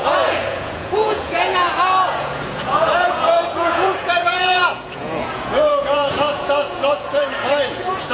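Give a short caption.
Several demonstrators' voices chanting and calling out slogans.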